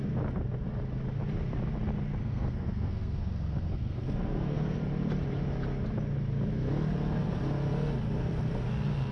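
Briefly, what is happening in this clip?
Polaris RZR side-by-side engine heard from inside the cab, driving under throttle.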